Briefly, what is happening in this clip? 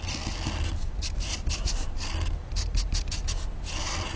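Coloring on paper: a coloring tool scratching across the page in quick back-and-forth strokes with short pauses between runs.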